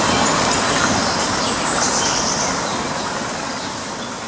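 Outdoor ambience of steady hiss with a few faint, high, short bird chirps, fading out gradually.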